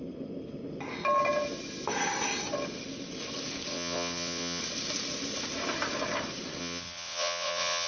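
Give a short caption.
Chopped onion and a barley and split-pea grain mix sizzling in oil in a stainless steel pan, stirred and scraped with a spatula.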